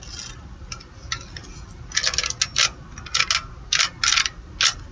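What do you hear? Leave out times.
Hard plastic toy parts being handled, giving scattered light, sharp clicks.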